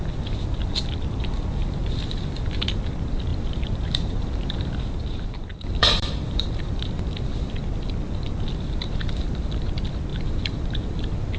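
European badgers foraging and chewing food in the grass close to the microphone: scattered small crunches and clicks over a low steady hiss, with one louder, sharper crack about five and a half seconds in.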